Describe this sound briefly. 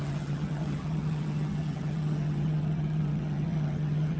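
Kawasaki KRX side-by-side's parallel-twin engine running steadily at fairly even revs, with small rises and falls in pitch.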